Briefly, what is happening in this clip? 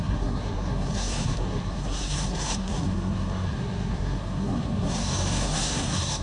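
Boat outboard motor running steadily at low speed.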